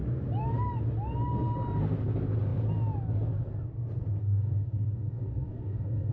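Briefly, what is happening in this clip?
Steady low rumble of a passenger train running.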